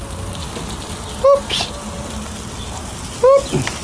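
Two short, high-pitched vocal calls about two seconds apart, each a brief rise and fall in pitch, over a low steady background.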